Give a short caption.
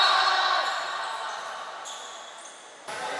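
Basketball game in an indoor sports hall: the ball bouncing on the court, with players' and spectators' voices.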